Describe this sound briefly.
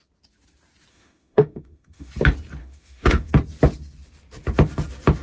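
An old rusty steel pulley block being handled on a wooden bench.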